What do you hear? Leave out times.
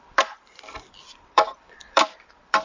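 Hand-forged side axe chopping down the side of a split ash stave held upright on a block, hewing off shavings to rough-shape and true a longbow stave.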